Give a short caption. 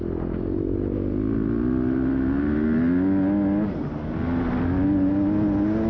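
Yamaha YZ250F four-stroke single-cylinder dirt bike engine at full throttle, revs climbing and dropping in steps as it shifts up through the gears.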